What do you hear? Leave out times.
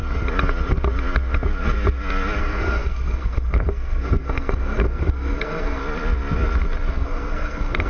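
KTM 200 EXC two-stroke single-cylinder engine revving up and down over and over as the enduro bike climbs a rocky trail, heard from a helmet-mounted camera, with scattered sharp knocks.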